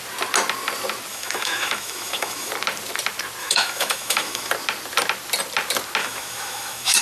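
Irregular small metal clicks and taps of hands and a screw at a Kohler engine's carburetor as a T20 Torx screw is fitted to the auto choke mounting. The strongest clicks come right at the start and about six and a half seconds in.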